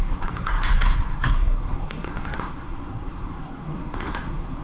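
Scattered clicks from a computer mouse and keyboard: a cluster in the first second and a half, a few more around two and a half seconds in, and a pair about four seconds in, over a faint low hum.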